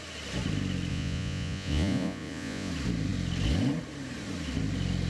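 An engine revving in three blips, its pitch rising and falling with each, then holding a steady speed for the last second or so.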